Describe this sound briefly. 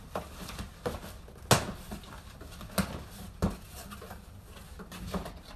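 Cardboard shipping box being cut open and its flaps pulled back: a series of sharp knocks and taps over faint rustling.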